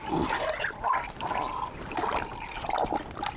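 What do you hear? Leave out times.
Water splashing and trickling in an ice-fishing hole as a lake trout is grabbed by hand and pulled up through the ice.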